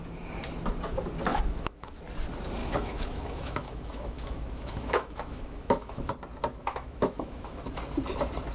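A metal spoon stirring Jello mix into water in a plastic container, with irregular clicks and knocks as it taps and scrapes the sides.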